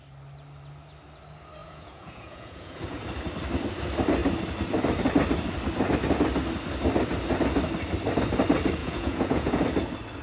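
Melbourne Metro electric suburban train passing close by, its wheels clattering over the rail joints. A steady low hum first, then the passing noise grows much louder about two and a half seconds in.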